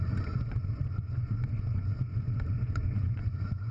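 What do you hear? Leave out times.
Mountain bike descending a rough gravel trail at speed, heard from a handlebar-mounted camera: wind buffeting the microphone in a steady low rumble, with tyres rolling over gravel and frequent small clicks and rattles from the bike.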